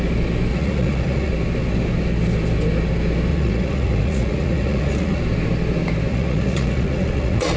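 Steady low mains-type hum in a kitchen, with one sharp knock about seven and a half seconds in and a few light clicks just after.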